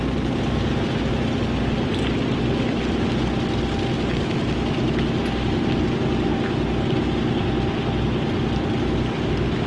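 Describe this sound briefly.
The machinery of the steamship SS Alpena running as she passes close by: a steady, loud low hum made of several held tones over a fast low pulsing.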